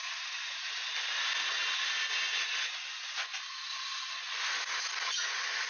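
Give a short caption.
Continuous high, rasping scrape of metal being abraded as a truck brake cylinder part is worked, swelling and easing slightly.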